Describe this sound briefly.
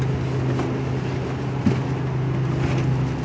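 A steady low mechanical hum from an unseen engine or machine.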